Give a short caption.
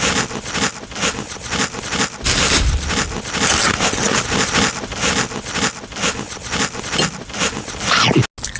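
Close crunching and crackling: a dense, continuous run of crisp snaps and scrapes, typical of crunchy food being bitten and chewed.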